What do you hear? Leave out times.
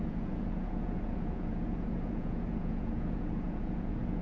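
Solaris Urbino 18 articulated city bus's upright-mounted diesel engine running steadily, a low hum holding an even pitch.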